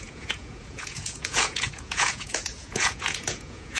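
Butter slime squeezed and folded between the fingers, giving faint irregular clicks and crackles as it squishes, thicker from about a second in.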